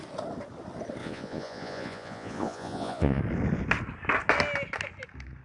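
Skateboard wheels rolling on a concrete skatepark floor, growing louder a little past halfway, then several sharp clacks of the board against the concrete in the second half.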